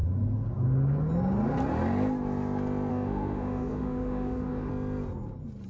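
SUV engine, heard from inside the cabin, revving up hard under acceleration. Its pitch climbs steeply for about two seconds, holds steady and high for about three seconds, then drops away near the end.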